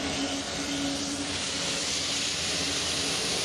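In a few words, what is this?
diesel locomotive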